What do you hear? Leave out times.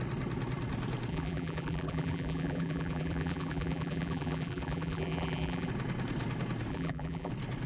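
Outboard motor running steadily at trolling speed.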